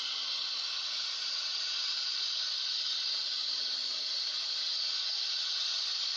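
Air-cooled spindle of a 4-axis wood CNC router running at high speed, a steady high-pitched whine and hiss with a low hum beneath.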